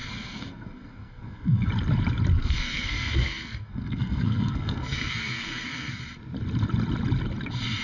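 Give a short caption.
Scuba regulator breathing heard underwater.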